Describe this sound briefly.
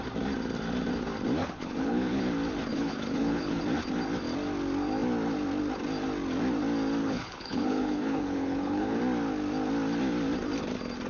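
Enduro dirt bike engine revving up and down repeatedly as it is ridden over trail.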